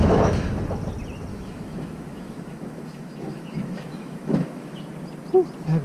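A loud crash and clatter as a man falls off a trailer, dying away within about a second. Then birds chirping faintly, with a few short knocks.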